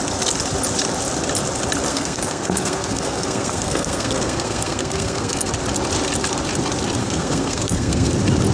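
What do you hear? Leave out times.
Dog scooter rolling on wet pavement behind two running dogs in harness: a steady hiss of wheels on the wet road, the patter of the dogs' paws and scattered small clicks from the rig.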